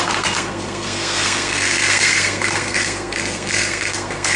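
Silicone pastry brush tapping against a ceramic mug and being wiped along its rim to shed egg yolk. A run of light clicks comes first, then several short, soft scrapes.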